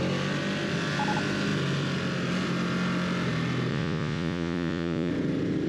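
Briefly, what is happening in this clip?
Ducati Streetfighter V2's 955 cc L-twin engine on its stock exhaust, accelerating hard through the gears: its pitch climbs and drops again and again with each shift, over a steady rushing noise.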